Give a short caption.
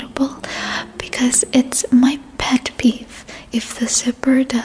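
A woman speaking softly and close to the microphone, in an ASMR-style near-whisper, with short pauses between phrases.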